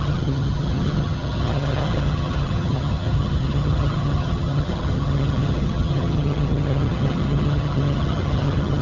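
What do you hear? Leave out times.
Steady wind rush and low rumble on the microphone of a camera riding along on a road bike.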